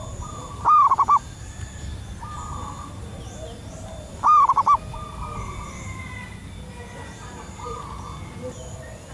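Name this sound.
zebra dove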